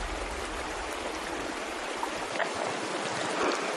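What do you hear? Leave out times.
Steady rush of flowing river water.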